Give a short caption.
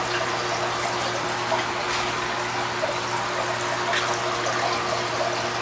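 Aquarium water circulating: a steady trickle and splash of water running through the tank's filtration, over a low steady hum.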